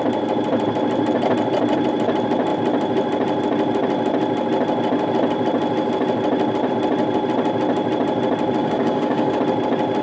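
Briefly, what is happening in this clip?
Brother Innov-is A65 computerised sewing machine stitching a one-step buttonhole at about mid speed: a steady motor hum with a rapid, even patter of needle strokes.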